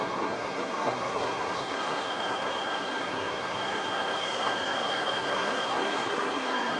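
E3-series Yamagata Shinkansen train rolling slowly along the platform, a steady rumble of wheels on rail. A steady high-pitched whine or wheel squeal sets in about one and a half seconds in and holds.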